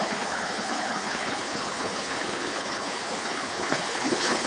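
Steady hiss from a pan of chicken curry simmering on a gas burner, with a few light clicks near the end.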